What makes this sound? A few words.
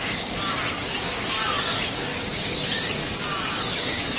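crow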